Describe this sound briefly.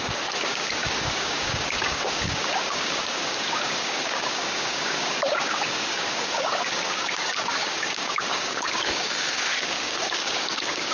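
Small waves lapping against granite shore rocks, with many little splashes, clicks and plops.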